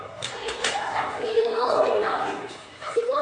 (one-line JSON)
{"title": "Champsecret, France - Lheure de manger", "date": "2021-03-18 12:00:00", "description": "Just a moment with children before they go eating.", "latitude": "48.61", "longitude": "-0.55", "altitude": "217", "timezone": "Europe/Paris"}